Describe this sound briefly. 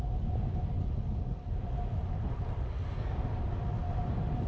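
Wind buffeting the microphone while cycling: a loud, steady low rumble, with a thin steady whine running through it.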